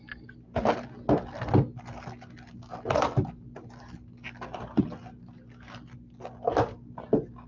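Sealed cardboard trading-card boxes being handled, set down and slid on a table: a series of knocks and short scraping rustles, loudest about a second in and again near the end.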